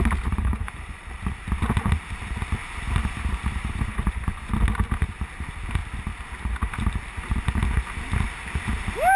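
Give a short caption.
Mountain bike descending fast over a rough dirt trail: wind buffeting the mounted camera's microphone, with tyres rumbling and the bike knocking and rattling over bumps.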